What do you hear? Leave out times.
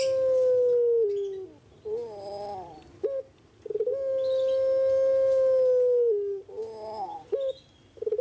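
Puter pelung (Barbary dove, Streptopelia risoria) singing its coo.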